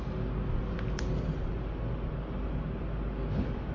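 Dover hydraulic elevator car in travel, giving a steady low rumble and hum, with a single sharp click about a second in.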